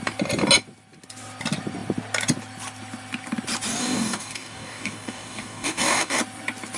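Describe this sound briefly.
Aluminium housing of a 2000 W pure sine wave power inverter being opened by hand: the metal case scrapes and rattles as the cover is slid off the circuit board.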